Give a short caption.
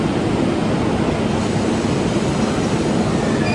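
JR Nambu Line E233-8000 series electric train running past close by: a steady rumble of wheels on rail.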